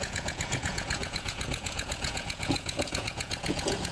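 Engine driving a sugarcane crusher running steadily, with a fast, even beat.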